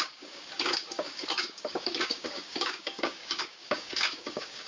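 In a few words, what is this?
shrinker-stretcher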